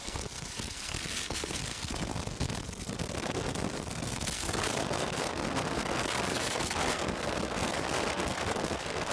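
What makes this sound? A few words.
wind noise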